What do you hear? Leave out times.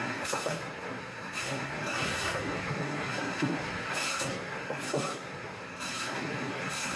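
Firewood processing machine with an inclined conveyor running steadily, with frequent sharp knocks and wooden clatter as slab wood is cut and the pieces drop and ride up the conveyor.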